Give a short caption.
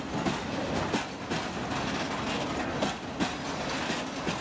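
Freight train of open coal wagons rolling past at a steady speed. The wheels clatter over rail joints in a constant run of clicks over a steady rolling rumble.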